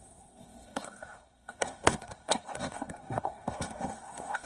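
Household objects being handled and set down, heard as a run of irregular knocks and clicks starting about two seconds in, with a loud knock at the end.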